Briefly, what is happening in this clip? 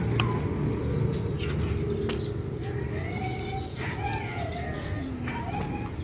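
Roti dough being slapped between the palms, a few soft claps spaced irregularly, with birds calling in short arching calls in the background.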